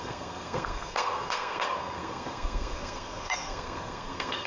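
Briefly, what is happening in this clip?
Steel tooling and a hot steel bar clinking and clanking on the cast bolster plate of a fly press as they are set in place with tongs.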